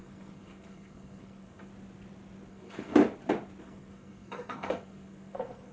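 Refrigerator door opened and shut while something is put away inside. Two sharp knocks come about three seconds in, then several softer bumps and clatters, over a low steady hum.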